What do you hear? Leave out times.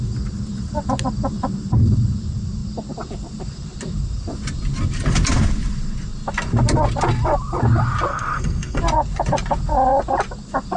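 Backyard hens clucking softly now and then.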